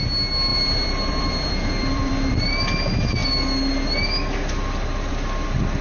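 Heavy construction machinery running steadily, with a high whine that wavers and rises slightly past the middle.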